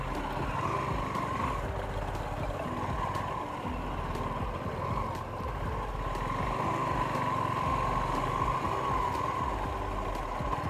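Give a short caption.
Suzuki V-Strom SX 250's single-cylinder engine running steadily as the motorcycle is ridden over a dirt track.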